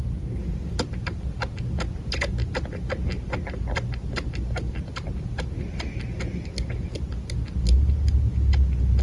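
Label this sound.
kitten suckling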